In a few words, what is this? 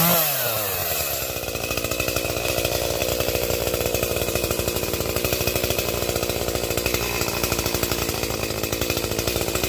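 chainsaw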